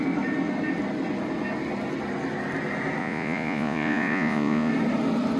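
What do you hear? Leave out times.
Three-rail O-gauge model passenger cars rolling along the track: a steady rolling noise of metal wheels on rail.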